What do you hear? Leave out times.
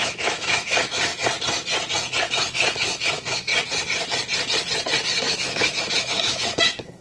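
Bamboo spindle of a hand drill twirled back and forth in an ivy hearth board.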